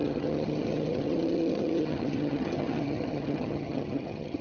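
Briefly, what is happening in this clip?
Dirt bike engine on a rocky trail, the throttle opening and closing in short bursts so the engine note swells and drops again and again.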